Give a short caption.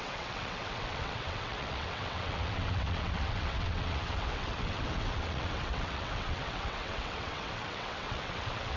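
Fast-flowing river in flood rushing in a steady wash of water noise.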